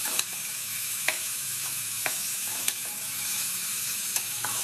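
Chicken, onions and masala paste sizzling in ghee and oil in an open aluminium pressure cooker, stirred with a wooden spatula that knocks sharply against the pot now and then.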